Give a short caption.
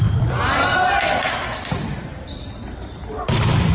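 A volleyball being hit during a rally.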